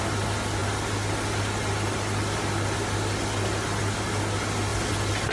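A steady low electrical hum with hiss, the room's background noise. Near the end come two short, sharper bursts of sound.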